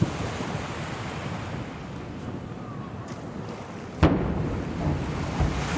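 Distant firework shells bursting with a few sharp booms, the loudest about four seconds in, over steady wind noise on the microphone.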